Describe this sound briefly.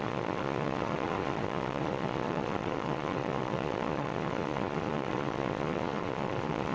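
Ilyushin Il-14's Shvetsov ASh-82T fourteen-cylinder radial piston engine running steadily on a ground run with its cowlings removed, together with its propeller.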